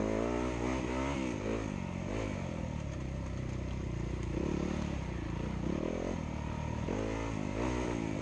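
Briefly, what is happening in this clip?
Dirt bike engine being ridden hard along a trail, its pitch rising and falling again and again as the rider opens and closes the throttle and shifts.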